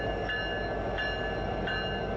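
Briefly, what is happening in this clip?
A freight train's diesel locomotives pass close by, running loudly with a steady whine over their engines and the wheels on the rails.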